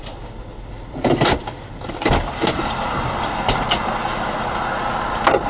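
Sharp knocks and clicks inside a stopped car, in clusters about a second and two seconds in and singly near four and five and a half seconds, over steady car and traffic noise that gets louder about two seconds in.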